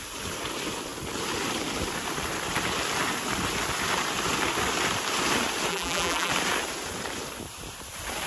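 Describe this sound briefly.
Steady rushing of wind over the microphone, mixed with the hiss of cross-country skis gliding on groomed snow.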